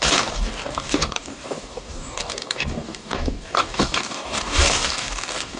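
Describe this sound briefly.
Household items being handled and rummaged through, giving scattered clicks, knocks and rustling, with indistinct voices in the background.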